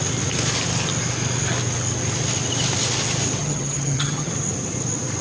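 Outdoor ambience: a steady high insect drone, with a few faint ticks and a short rustle of vegetation near the end.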